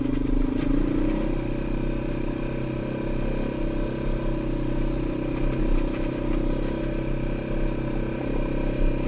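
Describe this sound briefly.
Dirt bike engine running while riding, its pitch rising and falling with the throttle.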